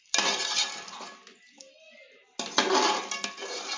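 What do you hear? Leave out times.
A spatula stirring and scraping chicken pieces and thick sauce around a metal cooking pot, in three bouts, each starting with a sharp scrape and fading off.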